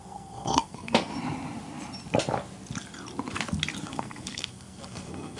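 Close-miked mouth sounds of sipping and swallowing coffee, with scattered small clicks, then a brief rustle near the end.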